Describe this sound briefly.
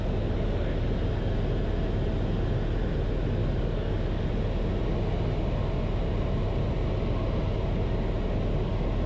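Tour helicopter's engine and rotor noise heard steadily inside the cabin in flight, with a deep rumble and a faint steady whine.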